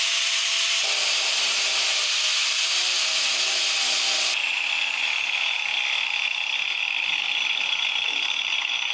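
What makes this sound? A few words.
angle grinder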